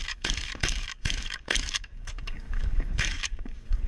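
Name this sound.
shotgun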